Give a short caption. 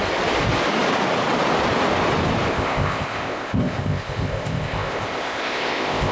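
Black Sea surf breaking on a pebble-and-sand shore, two waves swelling in and washing back, with wind buffeting the microphone.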